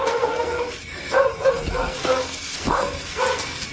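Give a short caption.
An animal calling over and over in short, clearly pitched notes at an uneven pace, with a couple of dull low thuds.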